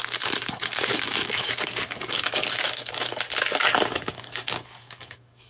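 Foil wrapper of a 2004 Hot Prospects baseball card pack being torn open at its crimped end and crinkled by hand: a dense crackle and rip that stops a little over five seconds in.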